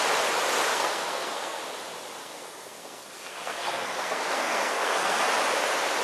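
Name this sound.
sea waves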